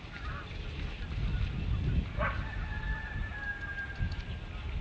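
Outdoor ambience from the nest camera's microphone: a steady low rumble, with a long distant honk-like call about two and a half seconds in that is held flat for about two seconds.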